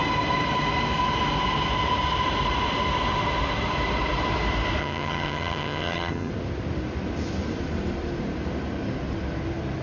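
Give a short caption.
Bangkok MRT Blue Line electric metro train at an elevated platform.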